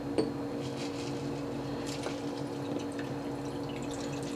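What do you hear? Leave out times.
A shaken drink poured from a metal cocktail shaker over ice into glasses: faint trickling of liquid with a few light clicks.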